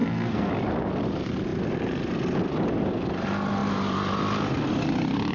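Dirt bike engines running, mixed with a dense rushing noise; a steady engine tone comes up for a second or so past the middle.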